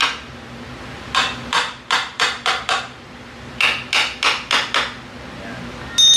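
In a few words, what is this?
hammer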